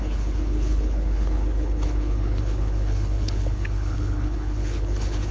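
Class 185 diesel multiple-unit trains idling at the platforms: a steady low engine hum with a constant drone.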